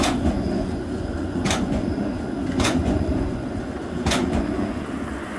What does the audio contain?
Sound effects > Vehicles
A tram passing by from distance on Insinöörinkatu 23 road, Hervanta aera. Recorded in November's afternoon with iphone 15 pro max. Road is dry.